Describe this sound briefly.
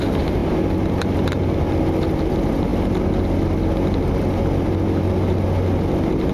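Steady engine and tyre noise heard inside a vehicle's cabin while driving on a snowy road, with light rattles and clicks.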